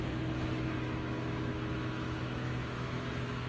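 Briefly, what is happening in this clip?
Challenger self-propelled windrower running steadily as it mows.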